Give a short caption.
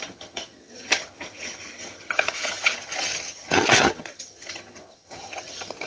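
Paper rustling and crinkling as it is handled and cut with scissors.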